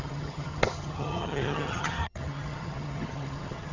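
Cricket bat striking the ball with a single sharp crack about a second in, followed by short shouted calls from players, over a steady low rumble of wind on the microphone.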